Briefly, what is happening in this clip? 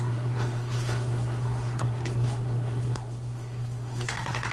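Several dogs scuffling and panting.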